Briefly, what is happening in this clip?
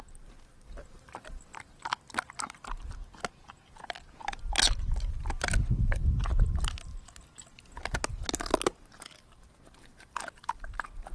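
A Doberman chewing and crunching on a raw frozen pig's foot: irregular crunching clicks of teeth on frozen meat and bone.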